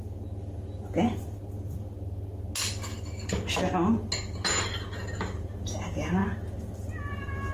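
Metal fork clinking and scraping against a ceramic bowl and plate, with two sharp clinks about two seconds apart, as cheese is scraped out onto the plate. A few short voice-like sounds come in between, and a brief high tone sounds near the end.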